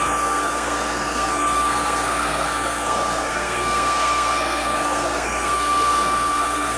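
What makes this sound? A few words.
hair dryer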